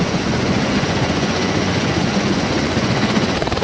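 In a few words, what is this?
tiltrotor aircraft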